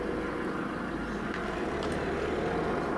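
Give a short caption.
Eurocopter EC135 police helicopter circling at a distance: a steady drone from its rotors and engines.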